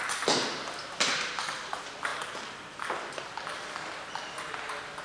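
Table tennis balls clicking off bats and tables: two sharp hits about half a second and a second in, then scattered lighter clicks, with short echoes off the hall.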